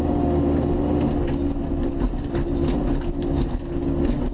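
Bobcat E50 mini excavator's diesel engine running steadily under hydraulic load, heard from inside the cab, with scattered sharp cracks and knocks as the ripper tooth tears through the stump's roots.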